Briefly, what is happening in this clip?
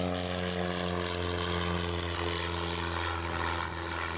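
Boeing B-17G Flying Fortress on landing approach, its four Wright R-1820 Cyclone radial engines and propellers running in a steady, loud drone. The pitch slowly sinks as it passes.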